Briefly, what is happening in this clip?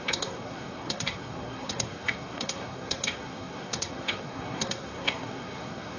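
Computer mouse clicking.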